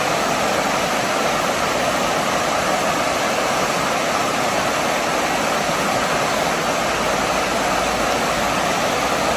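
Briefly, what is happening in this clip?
River rapids rushing over rocks: a steady, unbroken rush of whitewater.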